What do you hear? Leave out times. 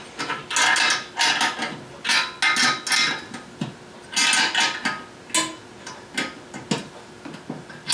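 Metal clicks and clanks from the aluminium frame and hardware of a Holzfforma Alaskan chainsaw mill as it is adjusted and its bolts are worked by hand.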